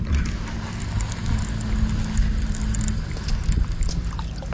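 Wind rumbling on the microphone, with a faint steady hum under it that fades out about three seconds in.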